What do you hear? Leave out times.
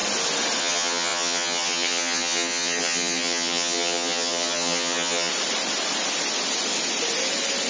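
Waterfall.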